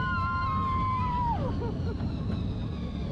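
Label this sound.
child yelling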